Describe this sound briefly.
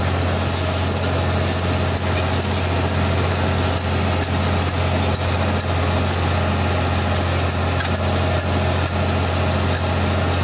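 Massey Ferguson 3080 tractor's diesel engine running steadily under load, pulling a disc harrow through stubble, heard from the driver's seat.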